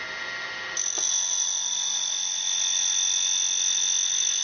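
Home-built end mill grinder running as an end mill is passed along the abrasive wheel. About half a second in, a loud, high-pitched steady hiss with whistling tones starts suddenly, and it cuts off just as suddenly near the end.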